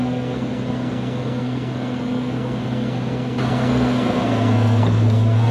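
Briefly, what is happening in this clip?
Heavy diesel engines of military earthmoving vehicles, a tracked bulldozer among them, running loudly as it pushes a fallen tree trunk.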